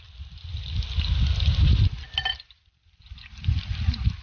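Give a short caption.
Battered squash blossoms frying in hot oil in a skillet.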